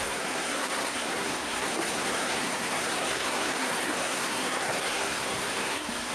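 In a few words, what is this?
running water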